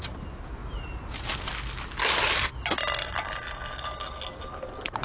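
Metal tin cans dropping onto pavement: a sharp hit, a short crash about two seconds in, then cans clinking with a ringing tone as they strike and roll.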